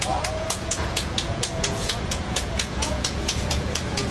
Colonia Centro, Cuauhtémoc, Mexico City, Federal District, Mexico - tortillas y cuernos
Tráfico intenso en la rotatória del Paseo de la Reforma, mientras cerca tostavan tortillas calientitas!